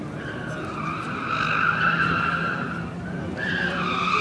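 Nissan 300ZX Turbo's tires squealing as the car drifts, two long squeals: one from about half a second in to about three seconds, and a second, louder one building near the end. The engine's steady drone runs beneath.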